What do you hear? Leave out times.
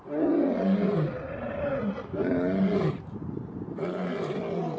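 Two male lions roaring together.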